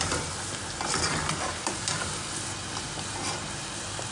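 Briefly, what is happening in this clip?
Cubed potatoes deep-frying in oil in a small saucepan, a steady sizzle, while a metal spoon and a wire-mesh skimmer stir them and clink against the pan several times.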